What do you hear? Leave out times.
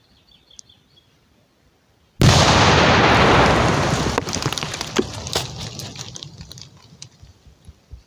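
A WWII 82 mm mortar shell buried under a pile of stones explodes.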